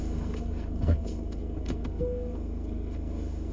Soundscapes > Other
A short recording of the interior of a Citreon Berlingo van starting up, seat belt being put on and slowly moving off.
belt, driving, engine, interior, recording, seat, start, van